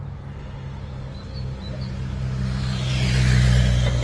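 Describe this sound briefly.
A motor vehicle driving past close by.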